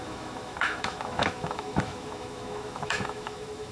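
Gravel pebbles clicking and knocking against each other as a young boa constrictor crawls over them: a handful of sharp, irregular clicks over a faint steady hum.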